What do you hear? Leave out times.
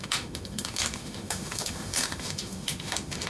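Packaging being crinkled and torn open by hand.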